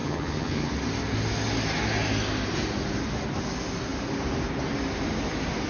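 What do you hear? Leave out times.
Compressed-air paint spray gun hissing steadily over a steady low machine hum.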